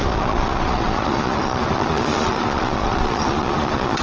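Fresh milk poured in a steady stream from a steel bucket into a steel measuring jug, a continuous rushing splash as the jug fills to the brim.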